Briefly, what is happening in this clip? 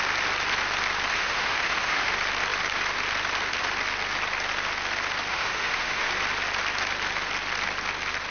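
Large hall audience applauding steadily.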